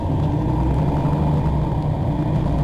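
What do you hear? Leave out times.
Diesel engine of a Mercedes-Benz Citaro city bus running, a loud steady low drone that swells and eases slightly.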